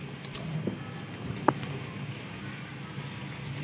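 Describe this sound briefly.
Hot oil sizzling in a kadai as clumps of onion pakoda batter are dropped in to deep-fry, with a few sharp crackles.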